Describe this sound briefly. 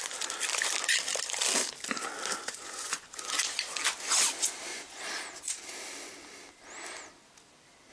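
Paint-covered masking tape and newspaper being peeled and torn off the edge of an iron's soleplate: crinkling paper with many sharp snaps as the tape pulls free.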